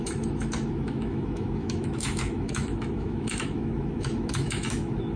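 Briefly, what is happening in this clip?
Typing on a GK4000F backlit mechanical keyboard: irregular key clicks.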